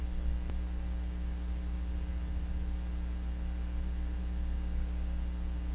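Steady electrical mains hum with a faint hiss, and a single faint click just under a second in.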